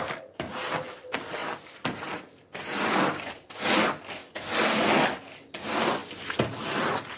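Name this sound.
squeegee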